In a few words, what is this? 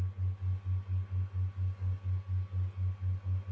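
hum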